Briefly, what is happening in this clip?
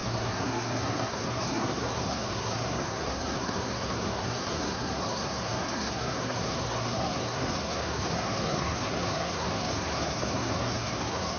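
Mahindra Balkar combine harvester running under load as it works through the crop: its engine and threshing machinery run steadily.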